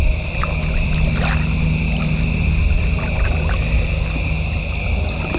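Night insects chirring steadily over a low rumble of river water, with a few faint clicks and small splashes while a small channel catfish is reeled in on a bent rod.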